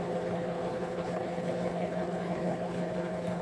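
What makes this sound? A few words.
lathe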